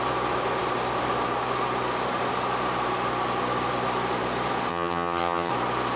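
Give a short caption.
Cabin noise of a light single-engine propeller airplane in flight: the piston engine and propeller drone steadily.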